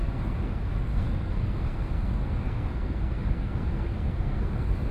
ZhongAn Park, Taipei City - Noise
Environmental Noise, Night in the park
Please turn up the volume a little
Binaural recordings, Sony PCM D100 + Soundman OKM II